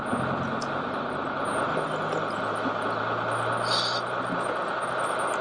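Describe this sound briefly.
Radio-controlled scale Liebherr crawler loader's electric drive and gearboxes whining steadily as it crawls through loose dirt.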